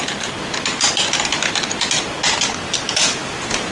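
Typing on a computer keyboard: a faint run of irregularly spaced key clicks.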